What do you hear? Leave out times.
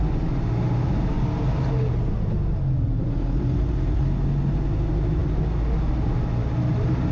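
Farmtrac 675 DTN tractor's 3.4-litre four-cylinder turbo diesel running steadily as the tractor drives along, with an even low engine note.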